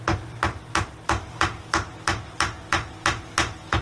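Hammer tapping steadily on a large socket, about three even strikes a second, driving a new final-drive oil seal into a motorcycle engine case with the old seal as a buffer.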